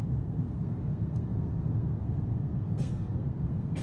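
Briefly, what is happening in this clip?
Steady in-flight cabin noise of an Airbus A350-900 airliner heard from a seat beside the wing: a low, even rumble of airflow and its Rolls-Royce Trent XWB engines.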